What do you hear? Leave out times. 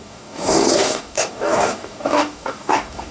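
Close-miked chewing of sea grapes in a creamy sauce.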